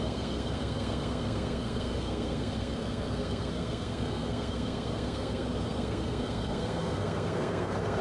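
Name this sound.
aircraft engine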